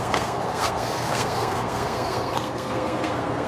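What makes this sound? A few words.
tire cover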